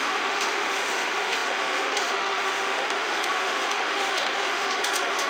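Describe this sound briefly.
Plastic spatula stirring and scraping the bottom of a stainless steel pot of hot borax solution, with small scattered clicks over a steady hiss.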